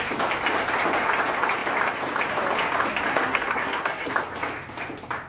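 A small audience applauding, many hands clapping at once; it swells up at the start and dies away near the end.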